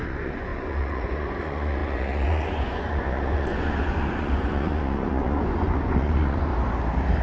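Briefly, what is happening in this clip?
Road traffic.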